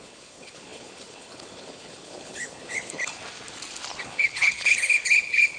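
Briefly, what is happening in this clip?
Cashew nuts crackling as they roast in an open fire.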